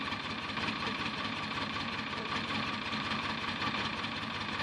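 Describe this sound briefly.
Star 200 truck's six-cylinder diesel engine idling steadily, cold and still warming up minutes after a −10 °C start, while blowing heavy exhaust smoke.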